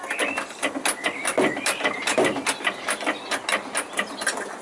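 Trolley jack being pumped by its long steel handle: a run of irregular metallic clicks and clanks from the handle and mechanism, with two louder knocks about a second and a half and two and a half seconds in.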